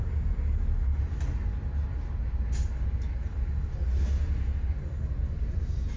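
Bus cabin noise while riding: a steady low rumble of engine and road, with a few sharp rattles or clicks and a brief hiss about three and a half seconds in.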